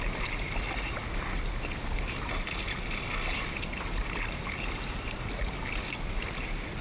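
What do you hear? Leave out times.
Sea kayak paddle strokes: faint splashes and drips as the paddle blades dip into calm sea water, over a steady low hiss and rumble.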